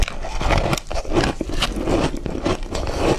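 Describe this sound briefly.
Purple frozen ice being bitten and chewed: a dense, unbroken run of crackling crunches made of many sharp clicks.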